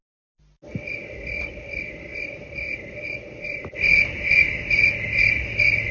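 Cricket chirping in a steady rhythm of about two chirps a second. It starts about half a second in and grows louder about three and a half seconds in.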